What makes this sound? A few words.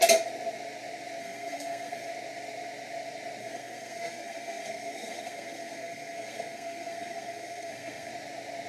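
drill press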